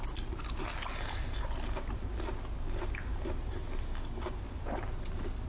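Close-miked eating: two people biting into and chewing fried, crumb-coated sweet potato and cassava balls, with scattered short crackles and mouth clicks over a steady low hum.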